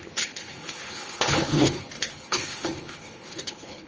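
Clear plastic wrapping crinkling and tearing in a series of short crackles as it is pulled off a sheathed sword.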